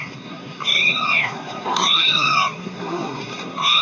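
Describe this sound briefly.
A cat meowing over and over.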